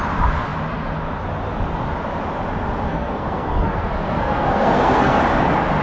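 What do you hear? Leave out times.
City street traffic: cars passing, their tyre and engine noise swelling and fading as each goes by.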